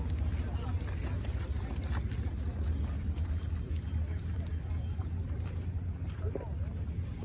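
Wind buffeting the microphone outdoors, a steady low rumble, with the faint voices of a walking crowd underneath.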